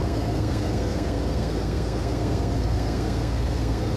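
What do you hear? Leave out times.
River boat's engine running steadily with a deep low rumble, under a constant rush of wind and water.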